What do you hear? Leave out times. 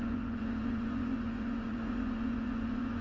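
Atol 650 light-sport amphibian's engine droning steadily in flight, heard from a wing-mounted camera, with a steady rush of airflow over it.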